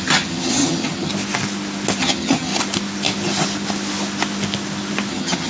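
Plastic CD jewel case being handled: scattered light clicks and taps, a few of them sharper, over a faint steady low hum.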